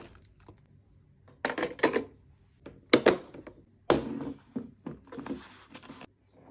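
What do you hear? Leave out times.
Hard plastic fridge storage boxes and their colander baskets being handled and set down on a wooden table: a string of sharp plastic knocks and clicks.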